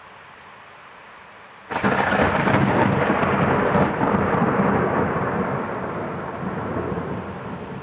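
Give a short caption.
Thunder.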